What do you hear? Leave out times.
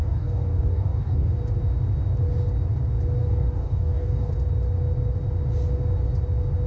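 Airbus A321neo in flight, heard inside the cabin by the wing: a steady low rumble of engines and airflow with a constant hum on top.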